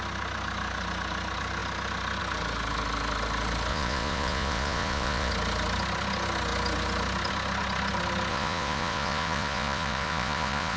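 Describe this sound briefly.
Engine of a 1985 Kalmar DB 4-500 four-tonne forklift running steadily as the truck is driven about.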